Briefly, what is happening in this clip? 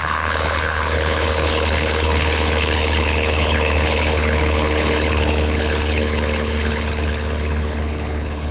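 Van's RV-6A light airplane's Lycoming four-cylinder engine and propeller running steadily.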